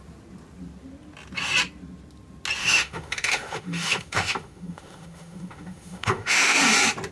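A few short rubbing and scraping noises from a handheld phone being moved against something, with the longest and loudest a little after five and a half seconds in.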